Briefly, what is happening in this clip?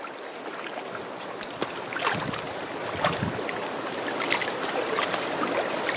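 Water lapping and gurgling, with small irregular splashes, gradually growing louder.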